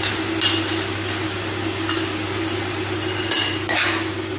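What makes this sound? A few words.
ladle stirring pan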